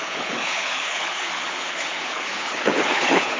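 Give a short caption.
Outdoor street noise on a windy day: wind and traffic making a steady rush.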